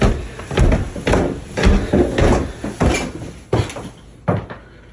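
Footsteps climbing wooden stairs, heavy thuds about two a second, then two lighter steps on the level floor near the end.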